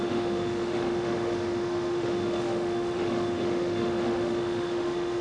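Metal lathe running steadily with a constant hum and one steady whining tone from its drive, while a die in a tailstock die holder cuts a thread on a small bar turning in the chuck.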